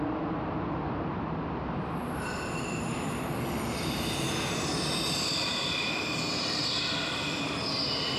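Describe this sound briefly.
Santiago Metro train running through an underground station platform: a loud steady rush of the cars going by.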